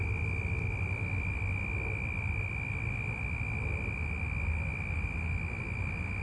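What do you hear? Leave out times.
Crickets trilling steadily in one unbroken high-pitched tone over a constant low rumble.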